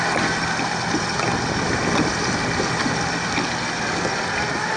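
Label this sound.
outboard motor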